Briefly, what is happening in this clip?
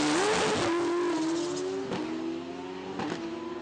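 Two Pro Street drag motorcycles' engines held at steady revs on the starting line.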